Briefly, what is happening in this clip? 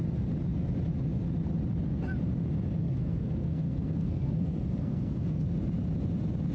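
Airliner cabin noise during the descent to land: a loud, steady low rumble of engines and airflow with a constant hum underneath and a few faint ticks.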